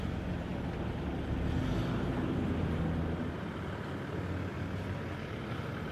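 Nissan Patrol's RD28 turbo-diesel straight-six idling steadily, growing a little fainter toward the end.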